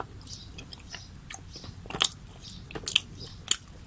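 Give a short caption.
Close-miked crunching and chewing of hard, dry chunks of edible clay: many sharp, irregular crunches, with bursts of faster bites in places.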